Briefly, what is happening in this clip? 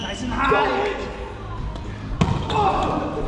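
Indoor volleyball play on a hardwood gym floor: sharp slaps of hands and arms hitting the volleyball and the ball bouncing on the floor, echoing in the large hall, while players call out and talk throughout.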